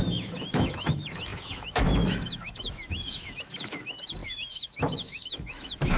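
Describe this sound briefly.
Birds chirping over a series of heavy thuds and crashes.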